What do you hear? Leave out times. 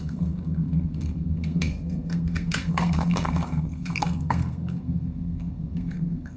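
Dry bar soap being shaved and scraped with a steel utility-knife blade.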